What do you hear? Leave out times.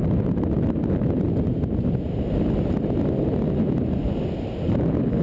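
Wind from the airspeed of a hang glider in flight buffeting a helmet-mounted camera's microphone: a loud, steady, rough low rumble.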